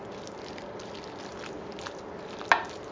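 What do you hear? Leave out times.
A spatula quietly spreading a thick minced-meat and tomato mixture across a baking dish.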